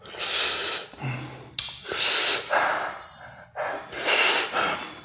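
A person breathing hard in and out through the open mouth, about six gasping breaths, reacting to the heat of spicy buldak sauce.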